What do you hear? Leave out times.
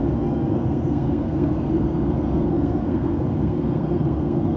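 Steady cabin noise inside a Boeing 737-700 in flight: the CFM56-7B engines and the airflow over the fuselage make a constant deep rush.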